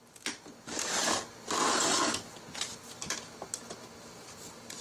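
Toy train set pieces clicking and clattering as they are handled, in scattered short knocks, with two brief rustling hisses about one and two seconds in.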